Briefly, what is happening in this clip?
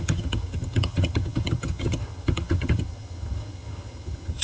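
Typing on a computer keyboard.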